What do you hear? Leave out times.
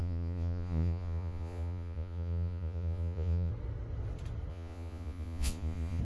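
Mercedes-Benz O500RS 1836 sleeper bus driving on the road: a steady low rumble of engine and tyres.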